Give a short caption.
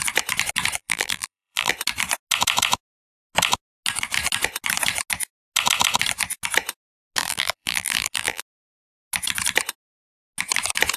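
Typing on a computer keyboard.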